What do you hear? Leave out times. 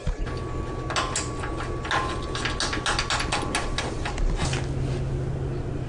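Steel go-kart axle parts handled and fitted by hand: irregular metal clicks, clinks and knocks as a lock collar, bearing and hub are worked on the axle, busiest in a few clusters, some clinks ringing briefly. A low steady hum runs underneath.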